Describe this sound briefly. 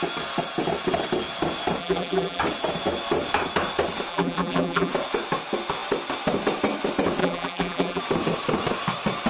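Electric hand mixer whipping egg whites in a metal bowl.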